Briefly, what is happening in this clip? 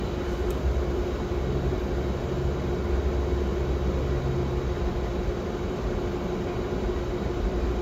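Steady background hum and hiss, like a fan or air conditioning running, with one constant mid-low tone and a low rumble throughout.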